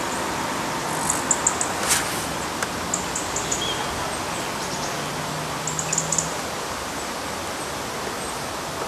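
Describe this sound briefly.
Outdoor ambience with small birds chirping: short runs of three or four quick high notes, a few times, over a steady faint background hiss.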